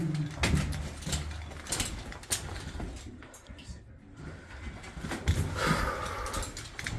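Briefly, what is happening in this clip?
Footsteps and scuffs on the rocky floor of a mine tunnel, a scatter of sharp clicks and crunches, with short stretches of indistinct voices from people nearby.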